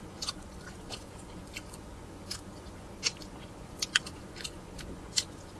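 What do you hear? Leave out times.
Close-up chewing of crispy fried chicken: irregular sharp crunches and crackles of the breading between the teeth, over a steady low hum.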